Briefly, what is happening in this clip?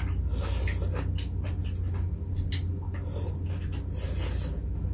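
Mouth sounds of eating beef short-rib soup: noodles and broth being slurped and meat chewed, in a string of short, irregular slurps and smacks.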